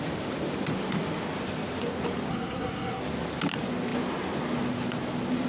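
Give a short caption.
Small metal clicks and light handling noises from an industrial sewing machine head as its parts are fitted and adjusted by hand.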